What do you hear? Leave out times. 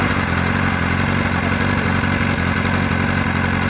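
Motorcycle engines running at idle with a steady note.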